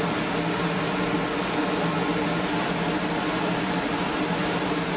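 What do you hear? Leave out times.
Triumph Tiger 1050's inline three-cylinder engine on a roller dyno making a full-throttle pull.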